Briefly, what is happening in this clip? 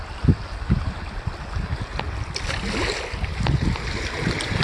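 Wind buffeting the microphone over water lapping at a kayak's hull as it is paddled along a river.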